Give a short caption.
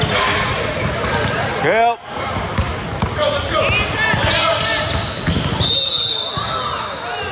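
Echoing gym sounds during a basketball game: voices of players and spectators calling out, with a basketball bouncing on the hardwood court.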